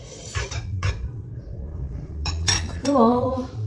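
Egg whites poured from a glass bowl into a frying pan, followed by a few sharp clinks and knocks of the bowl and utensils against the pan and counter.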